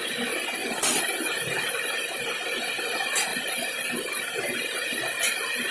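Pulled sugar candy (javvu mittai) being worked by hand: one sharp slap about a second in as the heavy candy rope is folded, then two fainter taps. A steady low hiss sits under it.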